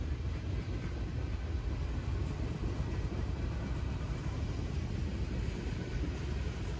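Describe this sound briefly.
Freight train rolling by: a steady, even rumble of the cars on the rails.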